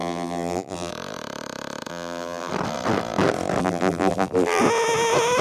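Amplified credit cards and small metal objects being scraped and bowed, giving squeaks, creaks and rapid clicking; about five seconds in a steady held tone sets in under the scraping.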